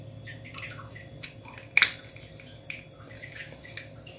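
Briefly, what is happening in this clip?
Small clicks and taps of a spring airsoft SIG P226's plastic slide parts being pressed and fitted back together by hand.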